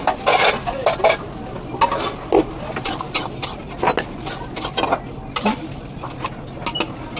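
Metal spatula scraping and knocking against a large metal wok while stirring cooked okra: irregular scrapes and clicks, with one louder knock about two and a half seconds in.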